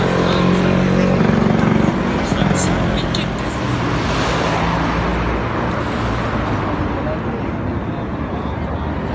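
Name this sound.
engine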